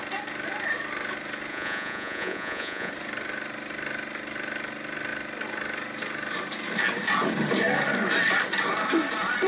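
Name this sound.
engine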